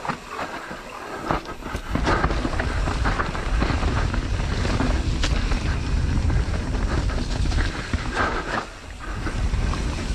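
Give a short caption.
Wind rushing over a helmet-mounted camera's microphone during a fast mountain-bike descent, with tyres rolling over wet dirt and the bike rattling and knocking over bumps.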